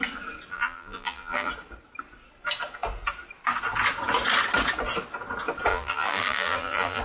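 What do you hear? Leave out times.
Irregular clicks and rustles of small plastic parts and wires being handled as wires are pulled out through the carousel motor's rotor.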